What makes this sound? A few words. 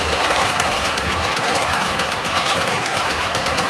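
train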